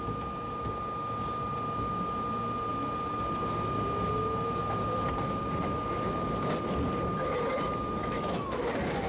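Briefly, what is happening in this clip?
R32 subway train pulling out and accelerating, its motor whine rising in pitch.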